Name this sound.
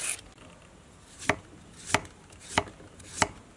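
knife chopping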